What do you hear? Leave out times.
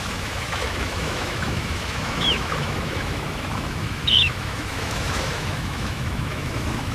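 Small waves washing onto a pebbly shore.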